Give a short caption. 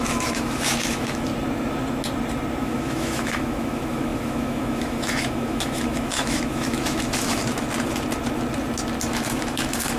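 Small zip-lock plastic bag crinkling and rustling in the hands.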